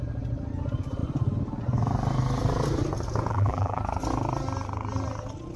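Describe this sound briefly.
Motorcycle engine running while riding over a rough gravel road.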